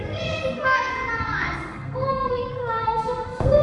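Children's voices calling out together, with long held notes and gliding pitches; a single sharp thump near the end.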